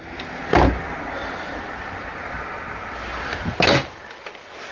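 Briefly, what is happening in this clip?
Wooden cabinet doors in a travel trailer being opened and shut.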